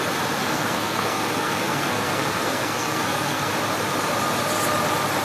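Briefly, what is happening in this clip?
Steady drone of diesel engines from an asphalt milling machine and its trucks working an interstate, mixed with road traffic noise, with a steady low hum throughout.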